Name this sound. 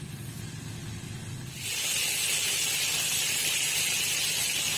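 frying oil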